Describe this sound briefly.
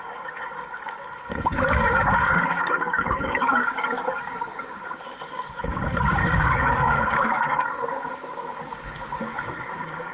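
Scuba diver breathing through a regulator underwater: a short thin hiss of inhaling.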